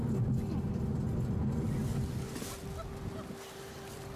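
Car driving at freeway speed, heard from inside the cabin: steady engine and road rumble. The rumble drops away about two and a half seconds in, leaving a quieter scene with a steady tone underneath.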